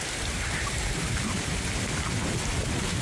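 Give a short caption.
Steady heavy rain from a hurricane rain band falling on lawn and trees, with a low rumble beneath it, slowly growing louder.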